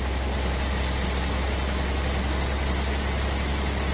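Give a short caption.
Large band sawmill running and cutting through a big teak log, a steady low hum of the machine under an even hiss of the blade in the wood, unbroken throughout.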